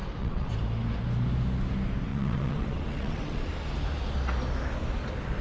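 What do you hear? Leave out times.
Steady wind rumble on a bike-mounted camera's microphone while cycling, mixed with passing car traffic.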